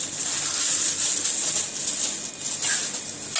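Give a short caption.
Crinkling and squelching of a plastic-gloved hand mixing grated radish, minced pork and chopped vegetables in a bowl.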